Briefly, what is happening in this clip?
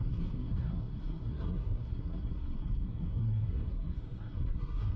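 TTC streetcar running along its track: a steady low rumble with scattered clicks and rattles.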